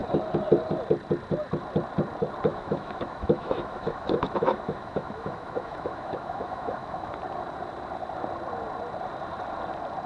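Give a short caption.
Boat engine running steadily.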